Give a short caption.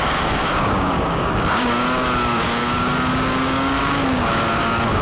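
Motorcycle engine running at a steady cruising speed under heavy wind noise on the microphone.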